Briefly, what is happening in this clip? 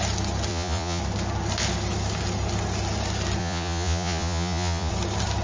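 Fried rice being stir-fried in a wok over a gas burner.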